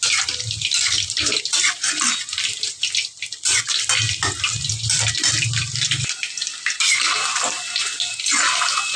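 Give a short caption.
Chicken pakoras deep-frying in hot oil in a wok.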